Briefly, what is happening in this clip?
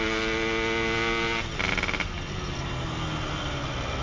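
Yamaha RX-King two-stroke single-cylinder motorcycle engine under way, its pitch climbing steadily as the bike accelerates.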